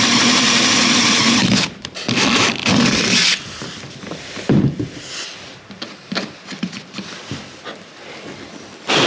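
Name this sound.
power drill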